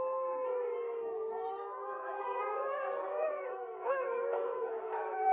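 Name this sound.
wolf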